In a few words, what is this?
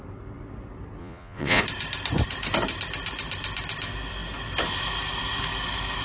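gas stove igniter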